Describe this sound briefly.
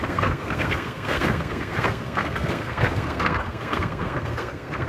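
Passenger train running along the track, with wind buffeting the microphone in irregular gusts.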